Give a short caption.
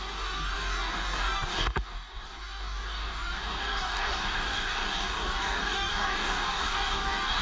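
Racing go-kart's engine running under load with its pitch rising and falling with the throttle through the corners, heard among other karts from the driver's helmet, with heavy wind rumble on the microphone.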